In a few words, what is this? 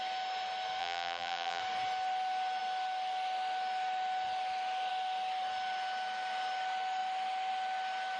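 vacuum cleaner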